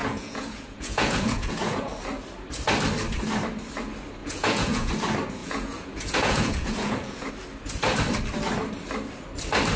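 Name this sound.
mask machine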